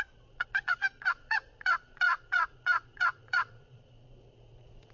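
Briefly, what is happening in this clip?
Turkey yelping: a run of about eight evenly spaced, loud yelps.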